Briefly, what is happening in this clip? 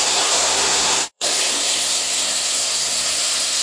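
CNC machining centre milling a steel workpiece with an indexable shoulder mill: a loud, steady cutting hiss over the spindle's hum, which swells now and then.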